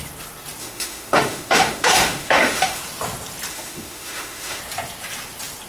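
A wooden spoon stirring ground beef chili in a skillet: soft scrapes and knocks of the spoon against the pan, with a cluster of louder ones between about one and two and a half seconds in.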